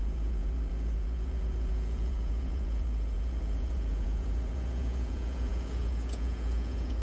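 Isuzu Panther diesel car cruising on a motorway, heard from inside the cabin: a steady, loud low rumble of engine and road noise.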